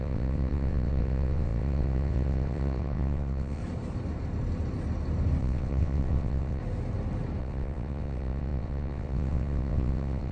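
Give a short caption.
Scania K230UB single-deck bus running along a town street, heard from inside the passenger cabin: the diesel engine and ZF gearbox hum over a steady low road rumble, the engine note rising and falling.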